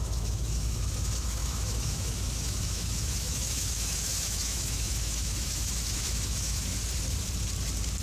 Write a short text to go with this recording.
dried grass at the shore of the river is the place where I hide my mics...wind comes through the grass...